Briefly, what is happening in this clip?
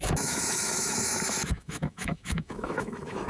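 Lamb and onions sizzling as they brown in a cast iron potjie pot, with a wooden spoon stirring and scraping.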